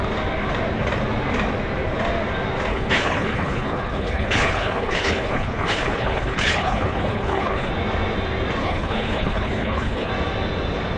on a small staircase on the roof of the shopping mall, church bells, balkan orchestra in the pedestrian zone
the city, the country & me: september 27, 2013
Frankfurt, Germany, 27 September, 16:28